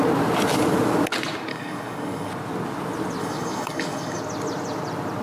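A four-seam fastball smacking into the catcher's mitt with one sharp pop, followed about two and a half seconds later by a second sharp snap as the ball is thrown back into the pitcher's glove.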